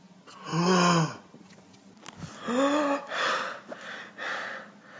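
A man's voice gasping: two short voiced gasps that rise and fall in pitch, about two seconds apart, followed by breathy exhalations.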